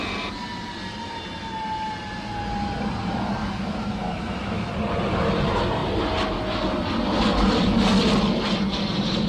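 Lockheed L-1011 TriStar jet airliner taking off: a whining engine tone sinks slowly in pitch, then a growing jet roar with a crackling edge builds toward the end.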